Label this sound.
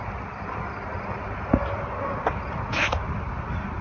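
outdoor ambience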